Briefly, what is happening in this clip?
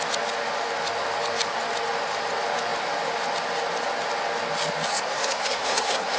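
Felt-tip marker writing on inflated latex balloons.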